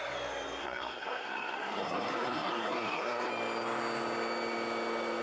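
Electric ducted fan of a radio-controlled F-16 model jet whining in flight. About two seconds in, the whine rises sharply in pitch and then holds steady; there is a short click about a second in.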